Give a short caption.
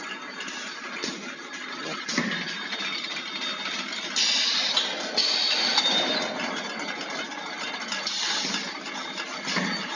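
Automatic waffle cone baking machine running.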